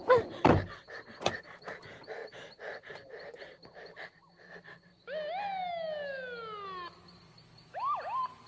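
Police car siren: one falling wail about five seconds in that cuts off after about two seconds, then a short whoop near the end. A few heavy thumps in the first second.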